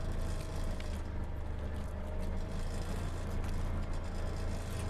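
Polaris Ranger utility vehicle driving slowly across a rough stubble field: steady engine and driveline noise with a strong low rumble and a faint steady whine.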